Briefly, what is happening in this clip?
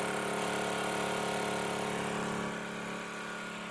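Honda EU2000i inverter generator's small single-cylinder four-stroke engine running steadily inside a plywood quiet box.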